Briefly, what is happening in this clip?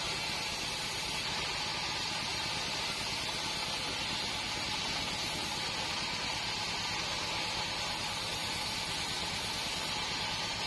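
Assembled bandsaw mill running and sawing salam wood boards, a steady unbroken machine drone with a few constant tones in it.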